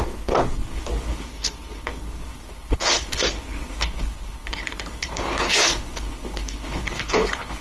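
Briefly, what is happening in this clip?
Hands handling a mini lathe's metal chuck and spindle.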